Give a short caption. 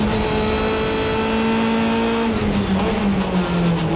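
Onboard sound of a Formula Continental race car's 2-litre Ford Zetec four-cylinder engine running at high revs.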